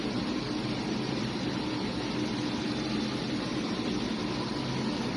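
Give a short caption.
CNC plastic pipe threading machine running steadily while it cuts a tapered thread on a short PVC pipe.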